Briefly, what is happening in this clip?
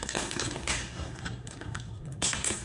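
Thin plastic water bottle crinkling and crackling as it is handled, in two bursts of quick clicks.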